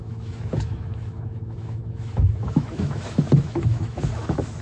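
Electric trolling motor humming steadily under a small fibreglass boat, with a faint whine that stops about halfway. Then comes a run of irregular knocks and thumps on the boat, two of them sharp and loud, one about three and a half seconds in and one near the end.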